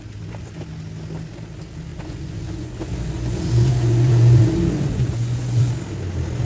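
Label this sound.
vehicle engine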